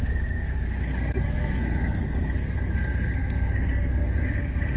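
Fishing boat's engine running steadily, a constant low rumble with a steady high whine over it, heard from on deck.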